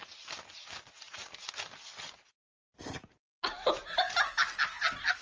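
Person laughing in quick repeated bursts, breathy at first, then higher and more pitched after a short break about two and a half seconds in.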